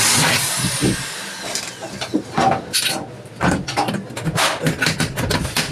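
Cordless drill driving a screw into the corner of an aluminium frame, running briefly at the start and then winding down with a falling whine. After that come scattered clicks and knocks of small metal parts and screws being handled against the aluminium frame.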